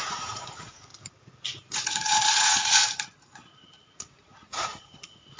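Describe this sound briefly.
Dry vermicelli sizzling as it drops into hot ghee in a frying pan.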